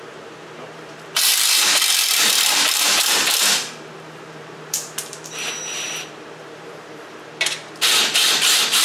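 Cordless Milwaukee impact wrench hammering on a rear suspension bolt for about two and a half seconds, then several short bursts of hammering near the end. A steady low hum runs underneath.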